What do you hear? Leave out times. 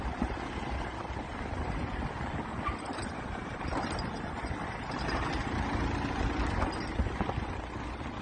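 Motorcycle riding along a dirt track: engine running steadily under wind noise on the microphone.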